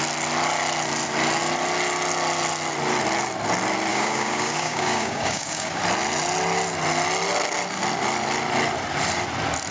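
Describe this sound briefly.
Lifted mud-bog truck's engine revving hard as it churns through a mud pit, its pitch rising and falling again and again over a steady loud drone.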